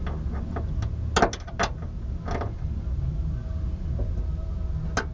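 A wrench working a seat-belt anchor bolt on a van's underbody: a handful of short, sharp metallic clinks, the loudest about a second in, over a steady low rumble.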